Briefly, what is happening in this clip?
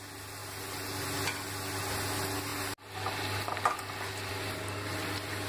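Marinated cauliflower pieces deep-frying in hot oil in a metal kadai: a steady sizzle that dips quieter a few times. A few sharp clinks of a utensil against the pan.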